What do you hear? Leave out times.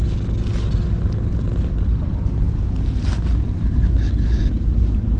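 A steady low rumble.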